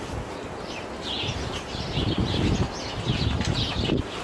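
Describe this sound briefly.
Rustling and light knocking as pinecones and sprigs are pushed in among the branches and into a woven basket around a potted Christmas tree, with birds chirping high and faint.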